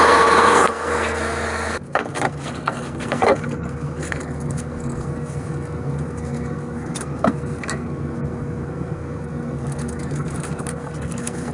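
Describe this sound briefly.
Galvanized sheet-metal duct pieces clattering, clicking and scraping against each other and the round vent collar as they are pushed together.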